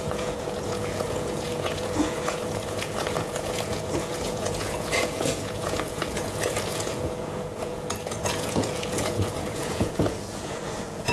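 Wire balloon whisk stirring waffle batter in a glass mixing bowl, the whisked egg white being mixed in: continuous stirring with frequent irregular clinks and taps of the metal wires against the glass.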